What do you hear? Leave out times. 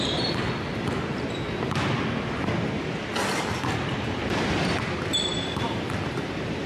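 A basketball bouncing repeatedly on a hardwood gym floor during dribbling and layup drills, with voices in the background.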